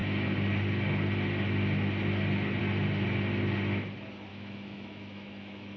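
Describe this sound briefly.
Daewoo DWD-FT1013 front-loading washing machine taking in water for the rinse: water rushes through the inlet valve with a steady hum.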